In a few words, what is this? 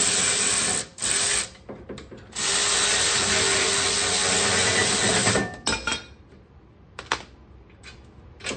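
power tool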